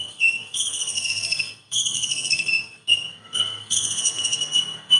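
Caged male van Hasselt's sunbird (kolibri ninja) singing: a run of high, thin whistled phrases, each falling slightly in pitch. The phrases are broken by short gaps, and two or three of them last about a second each.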